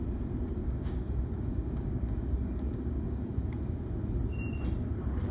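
Suburban electric train heard from inside the carriage as it pulls into a station: a steady low rumble with faint scattered clicks, and two short high-pitched beeps near the end.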